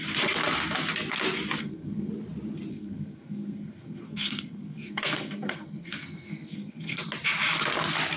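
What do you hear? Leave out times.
Handwritten lined-paper notebook pages being turned and handled by hand: a series of short paper rustles, with pauses between them.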